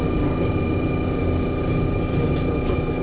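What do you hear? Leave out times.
Sotetsu 9000 series electric train with Hitachi IGBT-VVVF inverter drive running, heard from inside the car.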